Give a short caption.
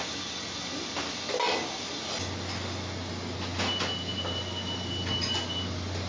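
Commercial kitchen clatter over a steady hiss: a few knocks and clicks of pots, lids and containers.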